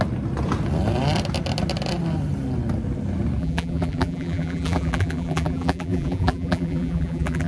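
Rally car engines idling and being blipped, with revs rising and falling about a second in, and frequent sharp cracks from the exhausts.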